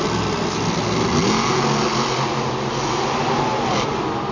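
Monster truck's supercharged V8 revving hard as it drives. Its pitch climbs about one and a half seconds in, then rises and falls again later.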